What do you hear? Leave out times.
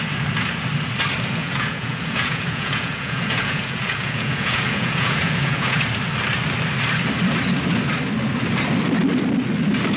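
Freight wagons rolling fast over a steel truss bridge, wheels clattering rapidly on the rails over a heavy rumble.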